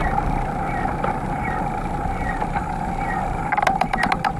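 Mountain bike rolling along a paved road, with steady wind and road noise. Near the end comes a quick run of sharp clicks and rattles.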